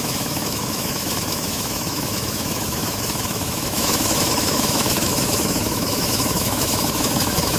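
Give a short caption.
Engine of a concrete mixer with a hoist winch, running steadily.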